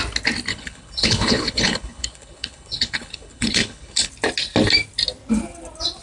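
Small toy car being handled on a wooden surface: irregular clicks and taps as it is picked up, set down and turned over, with a few louder knocks near the middle and end.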